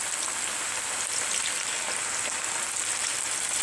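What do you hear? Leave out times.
Batter-coated cauliflower florets deep-frying in hot oil: a steady sizzle with fine crackling.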